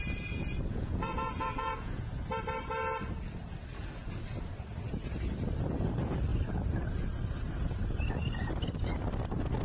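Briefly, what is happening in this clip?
Vehicle horns honking over the steady engine rumble and wind noise of a motorcycle ride.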